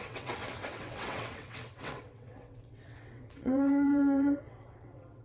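A plastic clothing mailer bag crinkling and rustling for about two seconds as it is opened. Then, at about the point where the garment comes out, a woman's voice holds one steady note for about a second, the loudest sound here.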